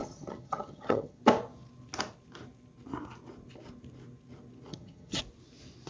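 Plastic air cleaner cover being pressed and clipped back onto a Briggs & Stratton lawn mower engine by hand: a string of sharp clicks and knocks, the loudest at the start and about a second in.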